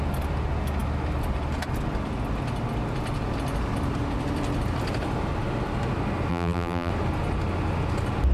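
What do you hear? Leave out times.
Toyota pickup on the road.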